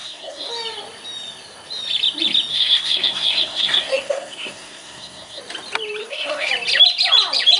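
Sooty-headed bulbuls calling: quick runs of short chirps, a burst about two seconds in and a busier one in the last two seconds.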